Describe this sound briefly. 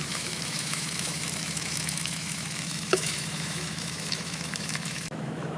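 Squid sizzling in a frying pan while a spatula stirs and scoops it out, with a few sharp clinks of the spatula on the pan.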